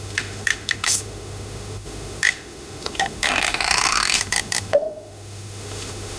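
A nail being worked out of a leather shoe sole with a small metal tool: a few light clicks, a scraping rasp around the middle, and one sharp click about five seconds in.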